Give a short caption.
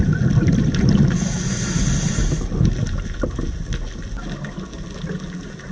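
A scuba diver breathing through a regulator, heard underwater through a housed GoPro.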